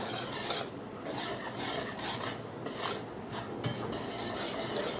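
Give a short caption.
A wire whisk stirring dry flour breading in a bowl, in repeated scraping strokes through the powder and against the bowl.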